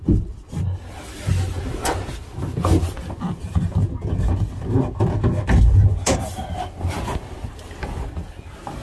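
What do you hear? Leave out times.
Handling noise in a cramped wooden boat cabin.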